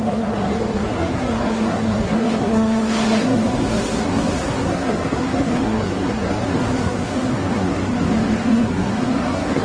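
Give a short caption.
KONE traction elevator, a steady mechanical hum inside the car with a few sharp clicks scattered through it.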